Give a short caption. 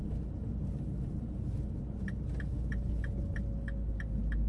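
Mini Cooper convertible driving slowly, its engine and road noise a steady low rumble heard from inside the cabin.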